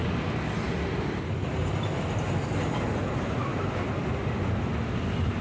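Steady hum of road traffic and vehicle engines, with no distinct events.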